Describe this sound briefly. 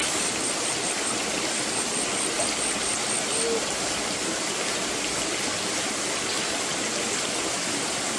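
Steady jungle ambience, a constant even hiss.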